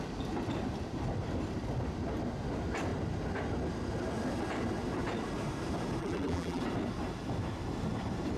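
R68 subway train passing close by: a loud, steady rumble of the cars running on the track. The wheels clack over rail joints now and then in pairs.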